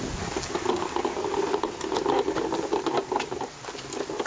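Plastic push-along toy rattling and clicking as a toddler pushes it over the ground, over a steady engine-like drone that fades about four seconds in.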